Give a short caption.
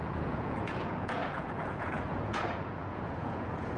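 Skateboard wheels rolling on concrete, broken by several sharp clacks of the board popping, landing and hitting the ground.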